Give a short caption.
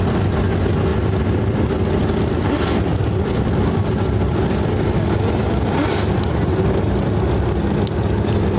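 A pack of dirt-track modified race cars' engines running together in a steady drone, with the pitch rising now and then as cars accelerate.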